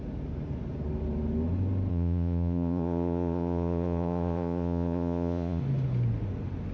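Car engine with an automatic transmission, heard from inside the cabin as the car accelerates: the revs climb in two steps about one and a half and two and a half seconds in, hold at the higher pitch, then fall back near the end.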